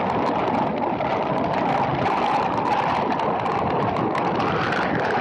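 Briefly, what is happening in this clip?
Steady rush of wind buffeting a camera mounted on a moving vehicle, with road noise underneath and faint whistles that rise and fall at times.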